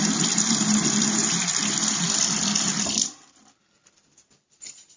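Bathroom faucet running a steady stream into a sink basin, then turned off sharply about three seconds in.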